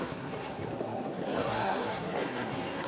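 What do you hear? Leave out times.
Small ocean waves breaking and washing up the sand, swelling and easing, with wind buffeting the microphone.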